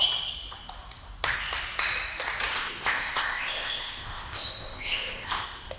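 Table tennis balls being played: an irregular string of sharp, ringing clicks as the celluloid balls strike bats and bounce on the tables.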